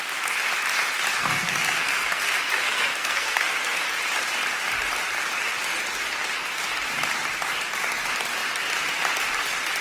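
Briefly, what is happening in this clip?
Concert audience applauding, starting suddenly after silence, holding steady.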